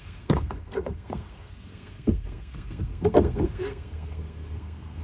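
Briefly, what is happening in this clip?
Knocks and rustling from a hand working the sunroof shade and roof lining in a car cabin, in two bursts.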